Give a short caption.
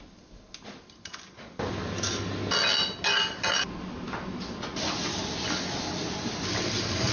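A metal spoon scraping and clinking against a small cast-iron skillet as whole spices (urad dal, methi seeds) and dried red chillies are dry-roasted, with a light sizzle. After a quiet start the clinks grow louder.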